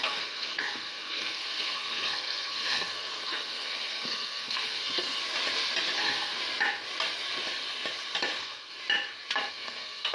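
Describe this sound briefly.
Beef pieces sizzling in a pan of hot ghee and spiced onion-tomato mixture while a spoon stirs them, knocking and scraping against the pan.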